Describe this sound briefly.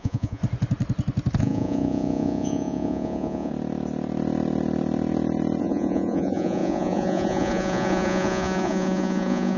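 Motorstar Easy Ride 150N scooter's 150 cc single-cylinder engine running through a Villain carbon muffler with the silencer insert removed.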